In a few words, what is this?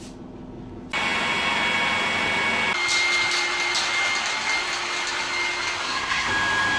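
heat gun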